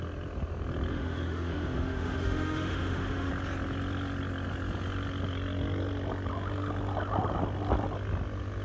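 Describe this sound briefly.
A vehicle engine running steadily on a rough gravel road, with scattered knocks and rattles from the bumpy ride.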